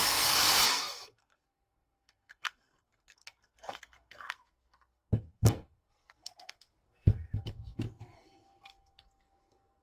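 Dyson DC35 handheld vacuum motor running on max, then stopping abruptly about a second in: the aged battery pack cutting out under load. After that come scattered plastic clicks and knocks as the battery pack is handled.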